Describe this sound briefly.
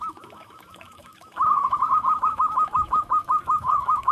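Zebra dove (perkutut) calling.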